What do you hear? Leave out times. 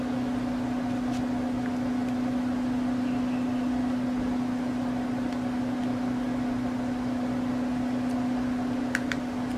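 Steady low electrical hum.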